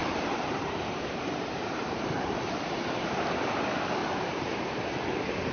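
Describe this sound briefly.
Ocean surf: waves breaking and washing up onto a sandy beach, a steady rushing noise that swells and eases.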